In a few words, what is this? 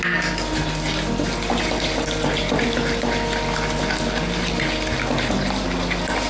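stirring batter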